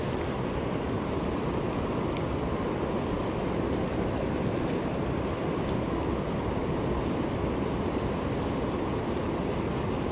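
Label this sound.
river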